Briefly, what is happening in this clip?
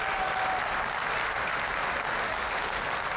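Arena audience applauding as a dog is gaited around the show ring: dense clapping that starts at once and slowly tapers off.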